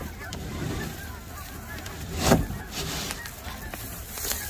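A flock of geese honking faintly, many short overlapping calls, with one sharp knock about halfway through.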